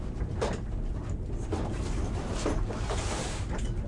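Zippered padded nylon carrying case being opened and its lid folded back: a few soft knocks and fabric rustles, with a brief hiss about three seconds in.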